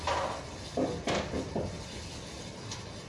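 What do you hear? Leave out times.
A person climbing a ladder propped against a wall: a series of short scrapes and knocks.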